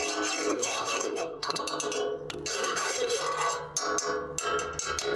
Via Leone Amici, Serra De Conti AN, Italia - tappo di birra
Il suono del tappo di birra fatto cadere ripetutamente, in un piccolo spiazzale che si affaccia alle mura.
Recorded with SONY IC RECORDER ICD-PX440
26 May 2018, 15:25